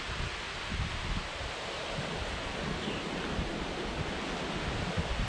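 Wind buffeting the camera microphone in uneven low gusts, over a steady outdoor hiss of wind in the foliage.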